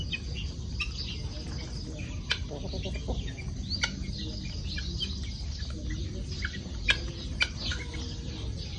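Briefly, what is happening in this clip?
Chickens clucking, with short calls scattered throughout over a steady low rumble.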